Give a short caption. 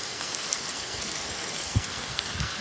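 Steady rain falling on a gravel garden bed, plants and a small pond: an even hiss of drops.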